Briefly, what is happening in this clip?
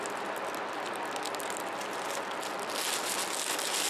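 Clear plastic wrapper bag crinkling and rustling around a large foam squishy toy as it is squeezed and handled.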